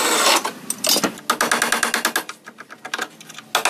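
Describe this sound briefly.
Workshop tool noise on car body metal in short, abruptly changing stretches: power-tool whining that bends up and down, alternating with runs of rapid clicking and rattling.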